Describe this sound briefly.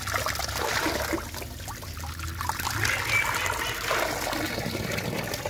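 Running water splashing into and over clay bowls as they are rinsed by hand, with a few sharp knocks of the bowls being handled.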